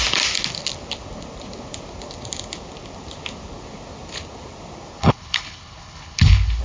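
A heavy wooden pole thuds onto the forest floor, followed by crunching footsteps over dry twigs and pine litter. Near the end a thin dead tree, pushed over, hits the ground with a second heavy thud.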